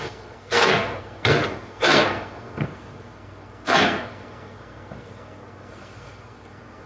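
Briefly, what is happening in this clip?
Drywall knife scraping joint compound across a drywall wall in short, quick swipes, some two dozen strokes at uneven intervals.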